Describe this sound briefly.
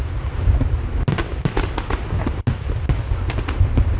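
Fireworks display: aerial shells bursting in a rapid, dense barrage of bangs over a continuous low rumble.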